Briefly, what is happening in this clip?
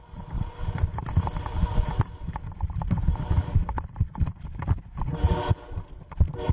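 A train coming through a railway tunnel.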